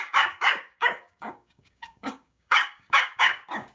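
Pomeranian puppy barking repeatedly, about a dozen short barks in two quick runs with a brief lull around halfway: barking out of frustration at food on the step below that he is too scared to go down the stairs to reach.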